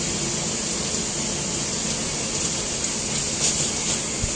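Chicken and rendang spice paste frying in a covered wok: a steady, even sizzle.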